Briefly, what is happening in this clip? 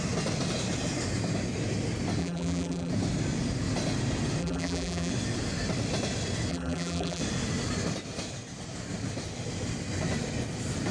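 Double-stack container well cars of a freight train rolling past at close range.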